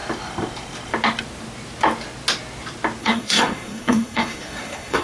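About a dozen irregular, sharp clicks and light taps from a thin plastic water bottle and a rubber balloon being handled, as the balloon's neck is stretched over the bottle's mouth.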